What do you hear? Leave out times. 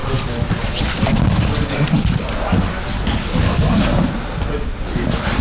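Grappling on training mats: irregular thumps and slaps of bodies hitting the mat, with scuffling and voices in the background.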